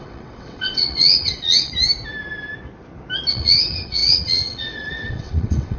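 A girl imitating a cockatiel's call with her voice: two whistled phrases of quick chirping notes that rise and fall, each ending on a longer held note.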